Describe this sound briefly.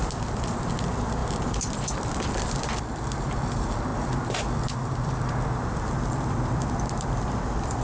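Lump charcoal fire crackling under meat on a grill, with scattered sharp pops over a steady low background rumble.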